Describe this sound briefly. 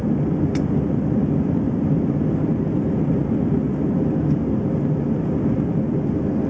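Steady cabin noise of an Airbus A319 in flight, the drone of its engines and the rush of air heard through the fuselage, with a faint steady hum.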